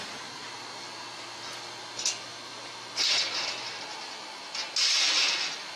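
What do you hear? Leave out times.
Cut-out 3 mm stainless steel part being pressed and knocked out of the laser-cut sheet: four short bursts of metal scraping and rattling.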